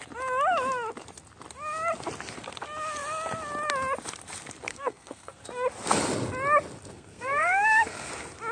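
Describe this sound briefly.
Newborn puppies crying in a run of about ten short, high squeals that rise and fall in pitch.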